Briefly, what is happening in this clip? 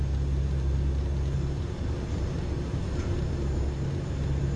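Steady cabin drone of a four-engine turboprop hurricane hunter aircraft in flight: a low propeller and engine hum under a wash of airflow noise.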